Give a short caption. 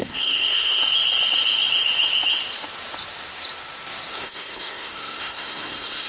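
Small forest songbirds calling faintly.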